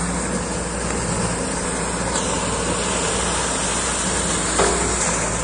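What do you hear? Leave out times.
Sany SY215C hydraulic excavator's diesel engine running steadily while it digs and swings wet mud from a ditch.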